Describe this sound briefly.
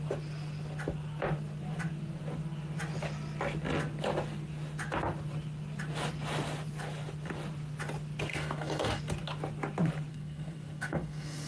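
Irregular light clicks and knocks from a plastic boilie rolling table being worked, with a steady low hum underneath.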